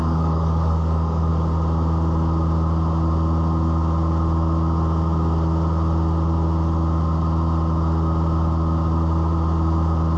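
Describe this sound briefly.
Cessna 172's piston engine and propeller running steadily at constant power, heard inside the cabin as an even drone with no change in pitch.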